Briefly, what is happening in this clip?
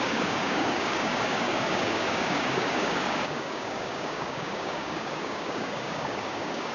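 Rushing water of a small creek running over riffles and rapids, a steady hiss.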